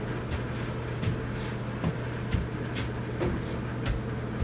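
Heavy rain making a steady rush on a workshop roof over a constant low hum, with irregular sharp clicks and taps scattered through it.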